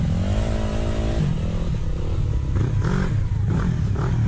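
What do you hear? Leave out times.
Sport quad (ATV) engine revving hard and easing off again and again as the quad is ridden through mud.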